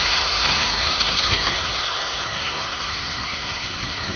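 Angle grinder spinning down after being switched off: a fading whine that falls slowly in pitch. A single light click about one and a half seconds in.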